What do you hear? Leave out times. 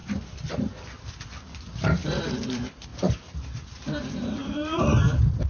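Several piglets grunting.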